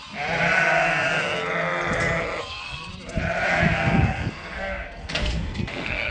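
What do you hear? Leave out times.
A flock of sheep bleating without a break, many calls overlapping and wavering in pitch, with a few short knocks among them.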